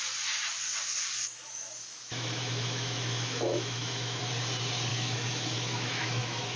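Vertical milling machine running, a steady hissing rush over a low hum; the sound changes abruptly to a louder, fuller noise a little over two seconds in.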